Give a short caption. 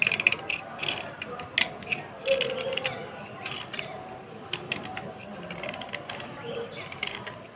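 A small metal blade scraping a wet slate pencil, irregular short rasping scrapes and small clicks as the softened slate is shaved off.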